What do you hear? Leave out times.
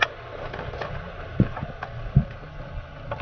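Underwater sound picked up by a diver's camera: a muffled watery rumble with many scattered clicks and knocks.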